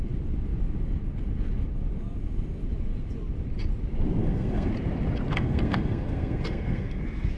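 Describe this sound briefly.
Wind buffeting the microphone of a selfie-stick camera on a tandem paraglider in flight.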